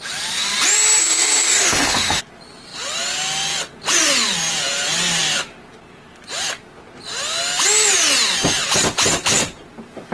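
Cordless drill driving screws into a wooden strip. Several separate runs of the motor, each speeding up, holding and winding down, with the pitch sagging as a screw bites. A few quick trigger pulses near the end.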